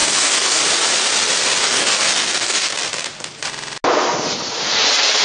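Dominator Pro Line modular fireworks cake firing its crackling comets with green strobe mines: a dense, continuous crackle that thins out into a few last pops about three and a half seconds in. After an abrupt cut at about four seconds, the next segment's red star mines fire with a dense, steady rush of noise.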